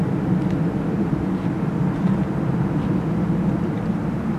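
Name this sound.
engine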